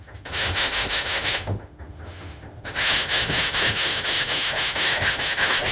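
Hand sanding block with sandpaper rubbed in quick back-and-forth strokes along the cut edge of a door panel, smoothing the jigsaw cut. There is a short bout, a pause of about a second just before the midpoint, then steady stroking to the end.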